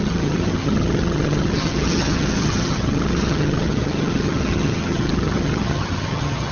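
Domestic cat purring steadily while being stroked on the head and cheek.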